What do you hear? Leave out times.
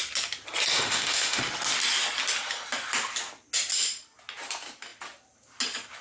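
Rustling of a folding camp chair's nylon fabric seat being unrolled and handled, mixed with light clacks and clinks of its lightweight metal pole sections knocking together and being pushed into the plastic hub. There are a few sharp clicks.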